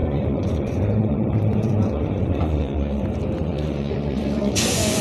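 Steady engine and road rumble heard inside a moving NefAZ-5299 city bus. A short hiss comes near the end.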